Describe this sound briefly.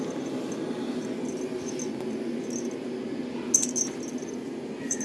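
Feather wand cat toy being waved and handled over bedding: a few sharp light clicks.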